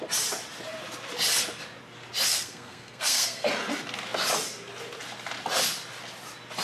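Taekwondo students performing a form together, each strike or block marked by a short, sharp hissing exhalation, about one a second.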